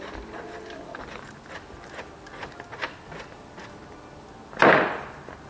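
Scattered light taps and clicks, then one loud, sharp bang about four and a half seconds in that rings out briefly: an impact on a hard surface.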